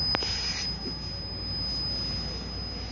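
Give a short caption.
A multimeter's continuity beeper holds a steady high-pitched tone while the motorcycle's side stand switch is closed.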